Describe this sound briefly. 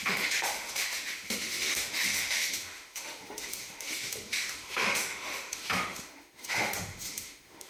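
Several dogs play-fighting, with barks and whimpers over constant scuffling and claw clicks on a tile floor.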